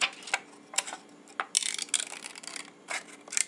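Scissors snipping through thin aluminum drink-can sheet, cutting out a traced circle: a run of sharp, irregular snips, with a longer continuous cut about one and a half seconds in.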